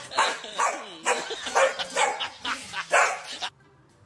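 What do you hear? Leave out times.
A small dog and a golden retriever barking at each other through a glass door.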